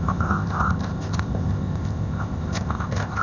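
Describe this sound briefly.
Several cats chewing food from plastic bowls, with irregular crunching clicks over a steady low hum.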